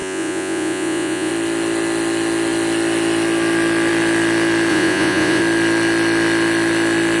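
Yong Heng two-stage electric piston compressor running steadily under load as it charges a tank to about 4,000 PSI. It makes an even, constant hum that grows slowly louder.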